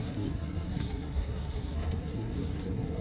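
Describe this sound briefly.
Steady low rumble of wind buffeting the microphone outdoors.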